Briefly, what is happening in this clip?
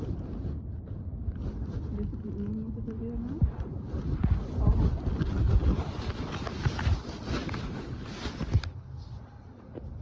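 Muffled rubbing, bumping and rustling on a phone's microphone as it is carried with its lens covered, with faint muffled voices now and then.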